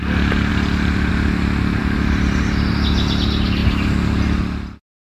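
Steady low outdoor hum and rumble, with a bird chirping a few times about three seconds in. The sound fades in at the start and cuts off abruptly.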